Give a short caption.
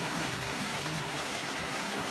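Fast river rushing over rocks: a steady, even noise of running water.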